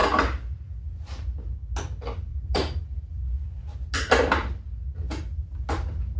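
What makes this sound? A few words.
metal parts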